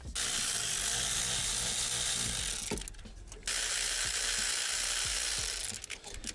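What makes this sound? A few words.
power ratchet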